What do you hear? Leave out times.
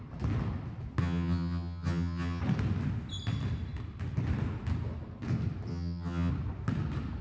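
Several basketballs being dribbled on a hardwood gym floor: rapid, overlapping bounces with a few short high squeaks.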